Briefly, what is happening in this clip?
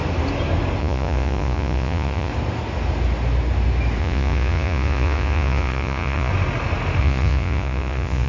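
Busy city street traffic: buses, minibuses and cars running along the road, a steady mix of engine and tyre noise over a heavy low rumble that swells and eases.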